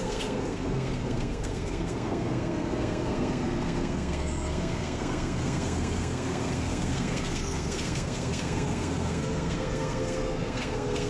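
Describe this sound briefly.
Neoplan/ΕΛΒΟ N4007 city bus heard from inside the passenger cabin.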